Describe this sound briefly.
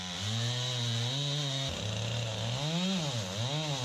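Stihl chainsaw cutting into a dead maple trunk. Its engine pitch climbs and sags over and over as the throttle is worked and the chain loads up in the wood.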